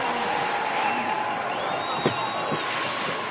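Finish-area ambience of a ski race: a steady outdoor hiss with faint distant voices, slowly fading out.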